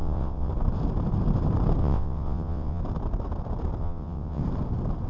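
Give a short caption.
Heavy wind buffeting on the microphone: a dense low rush and rumble that swells and eases without a clear pitch.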